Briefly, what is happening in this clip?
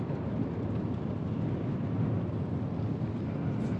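Steady low rumble of running metro escalators in the station's upper hall.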